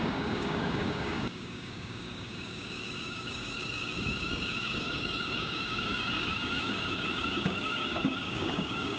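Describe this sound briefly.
ScotRail Class 380 electric multiple unit running slowly past, its wheels rumbling on the rails.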